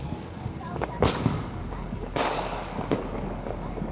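Fireworks going off: two sharp bangs about a second apart, each trailing an echo, then a few smaller pops.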